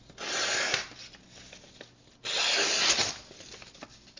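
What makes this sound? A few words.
knife cutting paper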